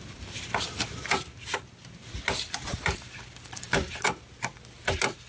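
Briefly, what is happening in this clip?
A screwdriver tightening stainless steel worm-gear hose clamps around a cast iron drain pipe: a stream of small, irregular metallic clicks and scrapes.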